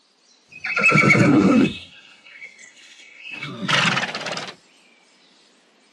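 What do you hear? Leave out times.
Horses neighing: about six separate whinnies with short gaps between them. The first calls have a shaking, wavering pitch.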